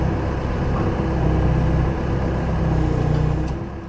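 Heavy vehicle engine idling steadily, with a brief high hiss about three seconds in; the sound starts fading out near the end.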